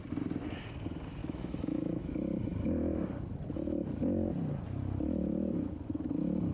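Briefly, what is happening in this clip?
Dirt bike engine running under load on a rough trail, its pitch rising and falling as the throttle opens and closes. Two sharp clicks come later on.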